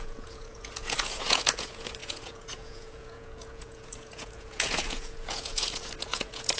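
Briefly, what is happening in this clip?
Small paper fries bag crinkling and rustling in the hands, in several short bursts, with a faint steady hum underneath.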